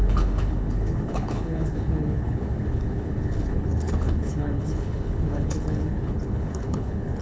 soundmap nrw/ sound in public spaces - in & outdoor nearfield recordings